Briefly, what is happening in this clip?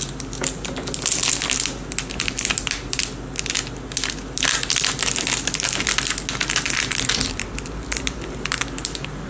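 Crumpled paper crinkling under a hand, with small clicks and taps of metal jewellery findings handled in a plastic tray.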